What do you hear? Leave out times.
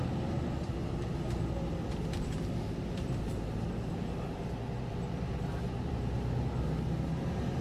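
Yutong ZK6118HGE city bus under way, heard from inside the passenger cabin: steady engine running and road noise, the engine note wavering a little with speed, with a few faint clicks and rattles.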